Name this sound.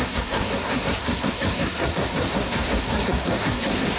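steam locomotive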